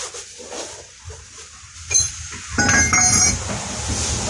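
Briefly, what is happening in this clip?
Metal tools and parts clinking and clattering: a few sharp clinks.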